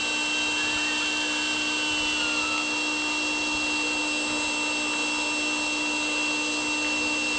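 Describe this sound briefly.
Blower motor of a homemade roaster running steadily: a constant whirring hum with a fixed high whine.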